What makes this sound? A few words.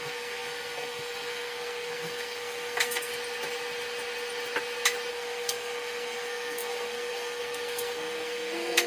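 hand handling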